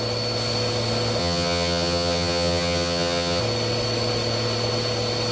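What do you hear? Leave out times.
Vacuum cleaner motor running steadily with a high whine.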